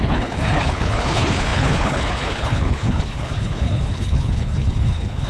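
Wind buffeting the microphone over the wash of choppy surf. A faint steady high whistle comes in about two seconds in.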